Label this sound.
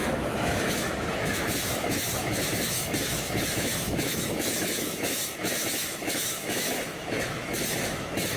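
freight train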